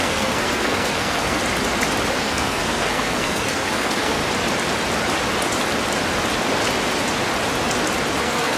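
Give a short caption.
Heavy rain falling steadily on a pool and wet rock.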